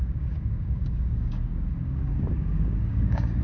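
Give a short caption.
Mahindra Bolero driving, its engine a steady low rumble mixed with road noise.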